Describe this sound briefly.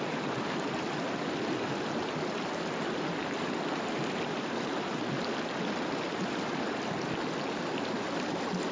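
Shallow mountain stream rushing and splashing over rocks and pebbles: a steady, even rush of running water.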